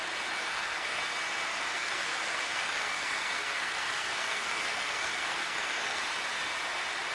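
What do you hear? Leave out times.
Loud, steady machinery noise of a container ship's engine room: a dense, unbroken din with a few faint steady tones in it.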